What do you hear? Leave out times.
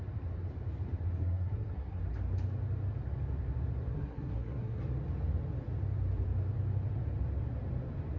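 Mercedes-Benz O530 Citaro single-decker bus heard from inside the cabin, its diesel engine and drivetrain running with road noise as it drives. The engine note swells and eases in stretches as the bus pulls away and gathers speed.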